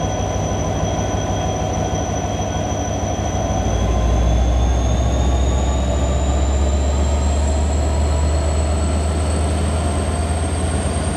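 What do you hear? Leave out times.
Renfe Class 334 diesel locomotive hauling a Talgo train.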